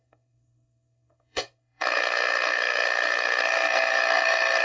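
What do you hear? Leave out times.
Vintage Emhart Kwikset 357 (Pyrotector Smoke Sentinel) smoke detector's mechanical vibratory horn buzzing on straight 120 V AC, a steady 60-hertz smoke-detector buzz with many overtones.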